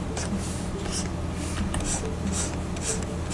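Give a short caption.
Plastic stylus tip scratching across a drawing tablet in quick, irregular sketching strokes, over a steady low hum.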